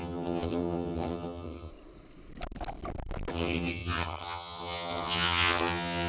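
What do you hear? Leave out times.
Rushing, churning water of an indoor rapids ride heard through a waterproof camera held underwater: a loud, dense gurgling noise.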